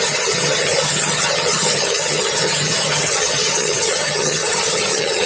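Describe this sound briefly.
Dhuandhar Falls, the Narmada River plunging over rock ledges: a loud, steady rush of falling water.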